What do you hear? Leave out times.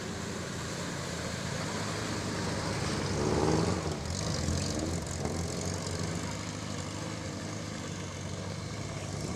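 Off-road vehicle engine running on a muddy forest track, growing louder as it comes closer.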